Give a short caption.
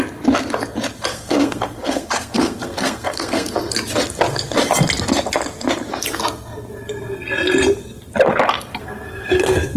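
Close-miked eating sounds: chewing and mouth clicks from a dessert.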